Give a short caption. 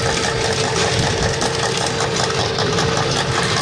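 Coin-operated fruit slot machine counting a 108-credit win into its credit total: a rapid, even ticking over a steady tone, running without a break.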